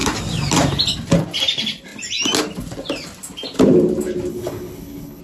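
Several sharp knocks and clinks of a bowl and containers being handled while food is mixed. The loudest comes about four seconds in and rings on briefly. Canaries chirp faintly in the background.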